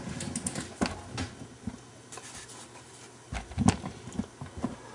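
Handling noise from a camera being picked up and repositioned: scattered clicks, knocks and rubbing, the loudest knock about four seconds in.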